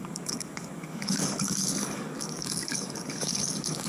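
Metal clinking and jangling of a rattle bait's treble hooks against fishing pliers as they are worked loose from a small northern pike's mouth. It comes in quick clusters of clicks, loudest about one and a half seconds in and again around three seconds.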